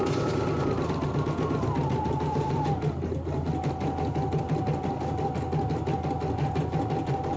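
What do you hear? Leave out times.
CNY portable embroidery machine stitching out a test design: rapid, even needle strokes over a motor whine.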